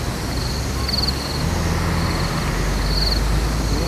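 Insects chirping in short, rapidly pulsed high bursts that repeat every second or so, over a low steady rumble.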